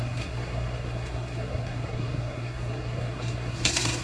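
Steady low mechanical hum, like a fan or motor running, in a small room, with a few faint clicks and a short rustling burst near the end.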